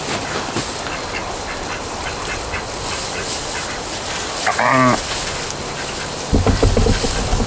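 A single honking call from a goose or duck-type waterfowl about four and a half seconds in, lasting about half a second. Faint scattered rustles lead up to it, and a burst of low rumbling thuds follows near the end.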